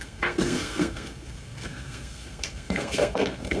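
Light handling sounds on a desk: a couple of faint taps in the first second, then a short cluster of clicks and rustles near the end as a plastic plug-in power adapter and its cord are picked up.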